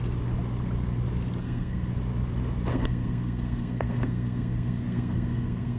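A motor humming steadily at a low, even pitch, with a couple of sharp clicks about two and a half and three and a half seconds in.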